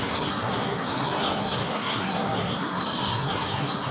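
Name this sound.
birds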